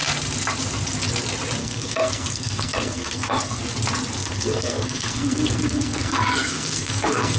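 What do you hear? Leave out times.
Chopped onions and green chillies sizzling in oil on a hot tawa griddle, while a steel spatula stirs and scrapes them across the pan in many short strokes.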